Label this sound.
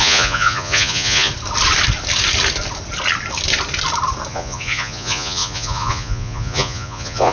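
footsteps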